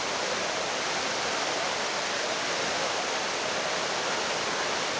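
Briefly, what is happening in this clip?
Steady rush of a waterfall, with the stream below running over rocks.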